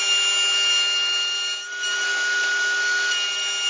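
Table-mounted router running with a steady high whine as a straight bit cuts a rabbet along an oak board fed against the fence. The sound dips briefly about two seconds in.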